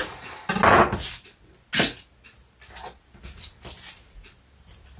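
A kitchen knife knocking twice on a small cutting board as an onion is cut, about a second apart, followed by faint taps and rustles while the onion is peeled.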